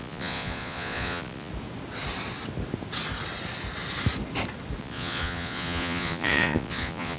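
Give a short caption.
Felt-tip marker drawing on flip-chart paper.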